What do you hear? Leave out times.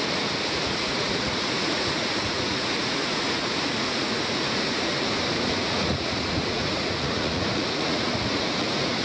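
The Devil's Throat (Garganta del Diablo) at Iguazú Falls.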